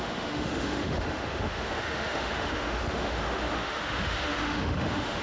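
Boeing 777-200ER's twin jet engines running at low taxi power, a steady even noise, with wind buffeting the microphone in low rumbling gusts.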